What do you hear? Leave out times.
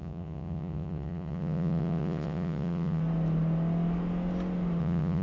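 Honda CR-Z's 1.5-litre four-cylinder engine heard from inside the cabin while driving in sport mode, over tyre and road noise.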